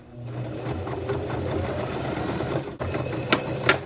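Elna domestic sewing machine stitching through denim jeans, building up over the first second and running steadily, with a brief break about three seconds in before it runs on. Two sharp clicks come near the end as it stops.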